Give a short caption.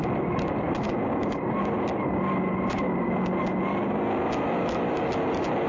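Vintage modified sportsman dirt-track race car's engine running loud under racing load, heard from inside the cockpit, its pitch rising and falling slightly. Frequent sharp ticks of flying dirt hitting the car's body and screens cut through it.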